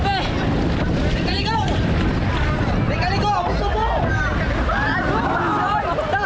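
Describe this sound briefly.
Wind buffeting the microphone and water rushing along the hull of an outrigger canoe under way at sea, with voices shouting over it several times.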